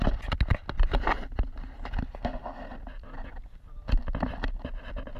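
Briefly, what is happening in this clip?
Wind buffeting the microphone of a camera mounted under a model airplane, with irregular knocks and scrapes as the camera and airframe shift on the grass.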